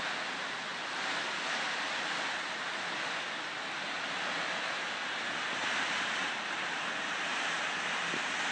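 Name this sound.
rain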